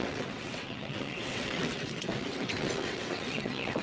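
Clothes being handled and rummaged through: a steady rustling and shuffling of denim and other garments, with small scattered clicks such as metal buttons and buckles knocking.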